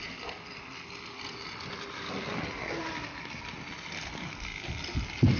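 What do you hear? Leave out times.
Battery-powered Thomas the Tank Engine toy train whirring as it runs along plastic track, with a few clicks and knocks of the engine on the track pieces and ramp.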